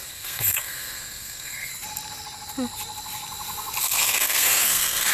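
A steady, high trilling call starts about two seconds in and lasts about two seconds. Near the end comes a loud rustle, like dry leaf litter being brushed. A couple of sharp clicks come just before the trill.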